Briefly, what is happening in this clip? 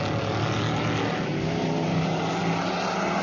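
A pack of dirt-track race trucks running at racing speed, several engines revving at once, their pitches rising and falling against each other.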